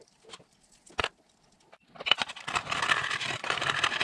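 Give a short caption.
A few light clicks and taps.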